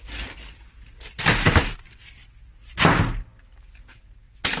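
A long parcel of tubing wrapped in plastic and tape landing on a plywood floor: a soft knock near the start, then three heavy thumps about a second and a half apart.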